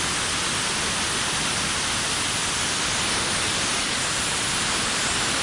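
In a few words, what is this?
compressed air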